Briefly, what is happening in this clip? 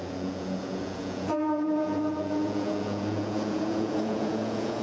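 Heritage Red Set F1 electric train running into an underground station, its motors and wheels rumbling and growing louder as it nears.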